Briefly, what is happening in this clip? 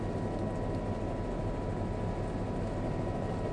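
Steady helicopter engine and rotor noise, heard from on board, with a thin steady whine over a deep hum.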